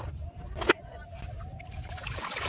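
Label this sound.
water splashing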